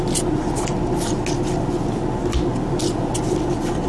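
Baseball trading cards being flipped one by one in the hands: faint swishes and soft clicks of card sliding against card, with one sharper tap about two and a half seconds in.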